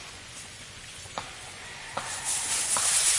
Rustling Grass 1
grass by the river
grass, river